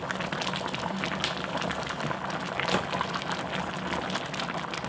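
Kimchi-jjim broth bubbling at a full rolling boil in a pot on high heat, a steady hiss full of many small, quick bubble pops, with a low steady hum underneath. The vigorous boil marks the point to turn the heat down to medium.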